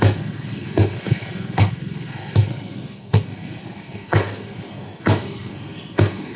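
A hand hammer striking pieces of stone: about nine sharp, even blows, a little under a second apart.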